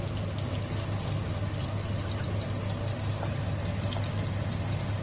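Sausages and pieces of smoked pork fat sizzling and crackling in hot rendered lard in a pot: a steady, dense hiss with a constant low hum beneath.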